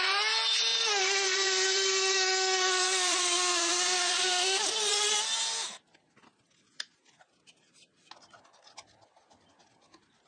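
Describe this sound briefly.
Router running at a steady high whine as it cuts a circle out of a camphor laurel board on a pivoting circle jig.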